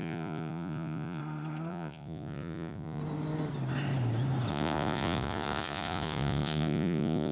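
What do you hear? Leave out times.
Rally car engines revving hard and falling back through gear changes as the cars pass on loose gravel, with a gritty crunch and spray of stones under the tyres; the sound jumps abruptly between different cars a few times.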